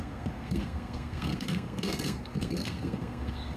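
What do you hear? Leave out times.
Scattered clicks, taps and light clatter of small carburetor parts being handled and set down on a workbench, over a low steady hum.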